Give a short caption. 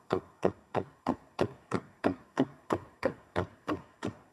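Small hammer tapping a roll pin into a new clutch master cylinder for a 2000 Ford F-350, metal on metal.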